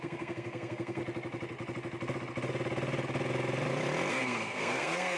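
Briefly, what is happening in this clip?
KTM RC 200's single-cylinder engine idling steadily, now running on a replacement fuel pump after refusing to start with a dead one.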